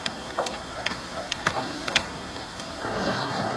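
Scattered sharp clicks and ticks over a quiet background. About two and a half seconds in, a steadier hiss starts, with a few faint high chirps.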